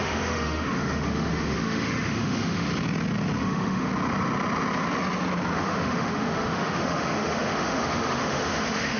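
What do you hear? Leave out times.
Diesel engines of heavy Mitsubishi Fuso and Hino 500 self-loader trucks carrying excavators as they drive past, running steadily under load amid other road traffic.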